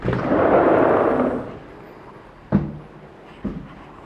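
A door being opened: a scraping rush lasting about a second and a half, then a sharp knock a second later and a softer one near the end.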